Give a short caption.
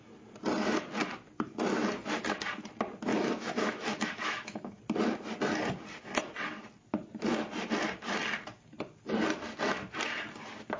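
Knife sawing through stale, crusty bread rolls on a wooden board: repeated rasping strokes through the crust, with sharp knocks where the blade meets the board.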